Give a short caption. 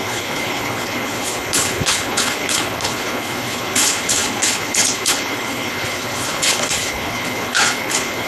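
A deck of oracle cards being shuffled by hand, the cards clicking and snapping against each other in an irregular patter.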